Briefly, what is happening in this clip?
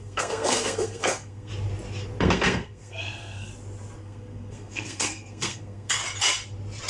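Kitchen handling sounds: scattered knocks and clatters of things being moved about and set down on a counter.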